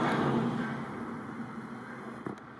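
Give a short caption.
A car passing by.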